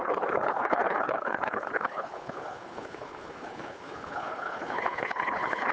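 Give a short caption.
Steady rush of wind and road noise picked up by a camera mounted on the hood of a moving car.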